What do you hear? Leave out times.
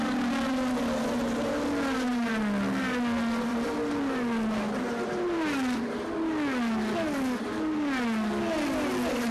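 IndyCar open-wheel race cars with twin-turbo V6 engines at full throttle, passing in quick succession. Each engine note drops in pitch as the car goes by.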